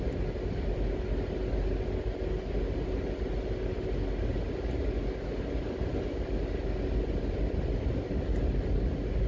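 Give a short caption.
Car driving on a city road: a steady low rumble of engine and tyres on the road surface, with a faint hum running through it.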